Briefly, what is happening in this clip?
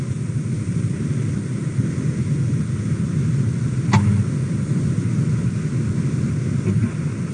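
Steady low rumbling background noise with no speech, broken by a few faint short clicks.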